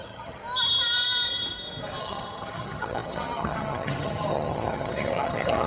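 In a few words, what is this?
referee whistle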